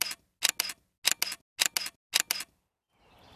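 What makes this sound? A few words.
camera shutter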